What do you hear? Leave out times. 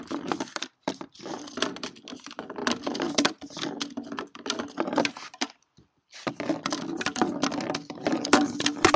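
A lidded coffee can holding rocks and paint, rolled by hand across wooden deck boards: the rocks rattle and clatter inside as the can rumbles over the planks. It goes on steadily.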